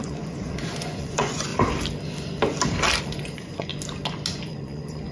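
Wooden spoon stirring thick tomato curry sauce in a stainless steel pot: soft squelching with a few light knocks of the spoon against the pot.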